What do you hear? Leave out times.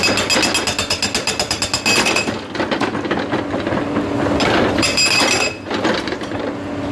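Atlas Copco MB 1000 hydraulic breaker on an excavator hammering rock: long runs of rapid, evenly spaced blows that stop briefly and start again several times, with the carrier's engine running steadily underneath.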